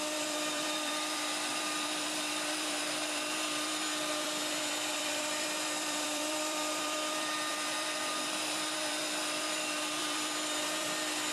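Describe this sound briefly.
CNC router spindle (a handheld-type router) running at high speed as a half-inch two-flute end mill cuts a pocket in a wooden sign blank.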